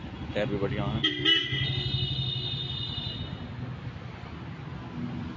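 A vehicle horn sounds one steady high-pitched note, held for about two seconds, starting a little under one and a half seconds in.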